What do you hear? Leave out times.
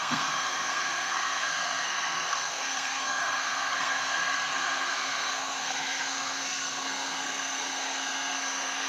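Electric heat gun running, a steady rush of hot air with a whine, blown over poured resin to spread and move it.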